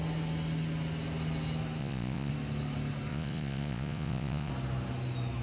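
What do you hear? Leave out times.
Steady low engine hum of a motor vehicle running near the park's street.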